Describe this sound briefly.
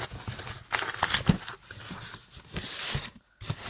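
Cardboard shipping box being torn open by hand: irregular bursts of ripping and scraping cardboard.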